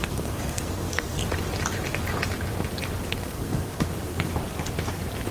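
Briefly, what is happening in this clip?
Cat eating close to the microphone.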